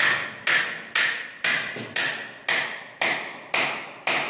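Hammer blows at the top of a window air conditioner's metal casing where it sits in its wooden frame. There are nine blows, evenly about two a second, and each rings out briefly.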